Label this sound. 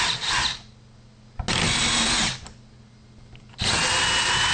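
drill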